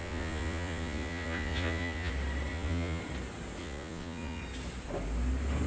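Heavy construction machine's diesel engine running with a deep, steady rumble. It eases off about three seconds in and builds up again near the end.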